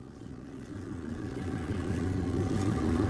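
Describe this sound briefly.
Chinese diesel locomotive's engine running steadily as it hauls a train of loaded wagons.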